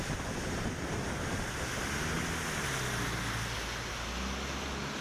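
Bass boat's outboard motor running at speed, under a heavy rush of wind across the microphone and water hissing past the hull. The engine note sags a little about halfway through and picks up again near the end.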